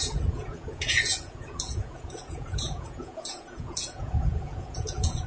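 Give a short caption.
Close-up eating sounds of a man chewing forkfuls of chow mein noodles: irregular soft clicks and ticks, with a fork working the noodles on a ceramic plate and a few short hissing strokes.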